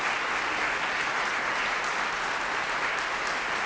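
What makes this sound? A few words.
applause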